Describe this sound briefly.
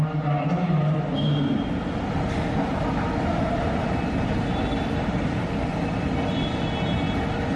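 Steady rumble of a metro station underground, with people's voices.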